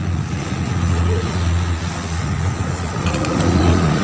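Engine and road noise inside a moving vehicle: a steady low hum that grows a little louder near the end.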